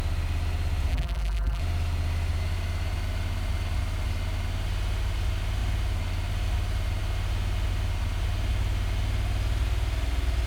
motor bike start up and run ... lavalier mics ... 700cc parallel twin ... 270 degrees firing order ...
Helperthorpe, Malton, UK